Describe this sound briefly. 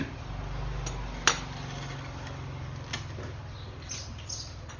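A few sharp clicks and knocks of power tools being handled, over a low hum that fades away.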